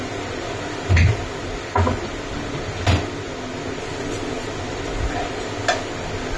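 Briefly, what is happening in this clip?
A few short, scattered knocks of kitchen utensils against a bowl while cake batter is being mixed, over steady background noise.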